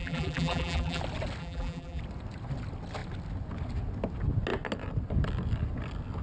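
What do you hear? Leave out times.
Wind rumbling on the microphone and small waves lapping against a plastic kayak hull.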